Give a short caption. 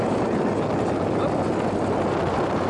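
Dune buggy engine running steadily as the buggy drives over the sand, mixed with a dense rush of wind noise over the open roll cage.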